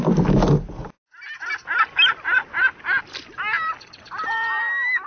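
A loud burst of rough noise and thumps that cuts off abruptly, then a quick run of short, pitched bird calls, about four a second, ending in a few longer calls.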